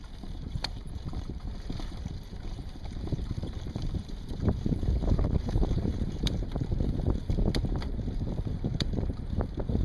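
Wind buffeting the microphone of a bike-mounted camera while riding, a steady low rumble that grows louder about three and a half seconds in, with a few sharp clicks.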